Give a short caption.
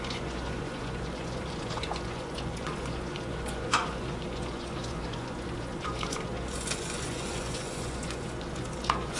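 Spaghetti sizzling in garlic olive oil and pasta water in a cast iron skillet, a steady hiss, with a few sharp clicks of the tongs.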